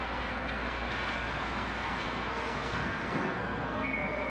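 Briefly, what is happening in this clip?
Ice hockey play heard at the goal net.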